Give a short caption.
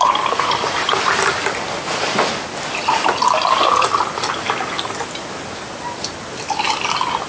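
Red juice poured from a glass bottle into drinking glasses, three separate gurgling pours into three glasses, one after another. A few light knocks come before the pouring starts.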